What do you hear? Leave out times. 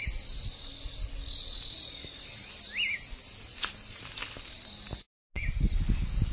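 Steady high-pitched chorus of insects.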